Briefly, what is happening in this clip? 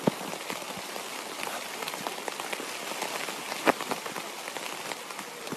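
Nylon sleeping bag rustling and scrunching as it is stuffed and squeezed down into its stuff sack.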